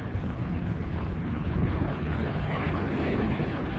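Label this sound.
jet engine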